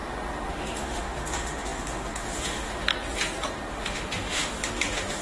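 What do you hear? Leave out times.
Computer keyboard keystrokes: a few scattered taps.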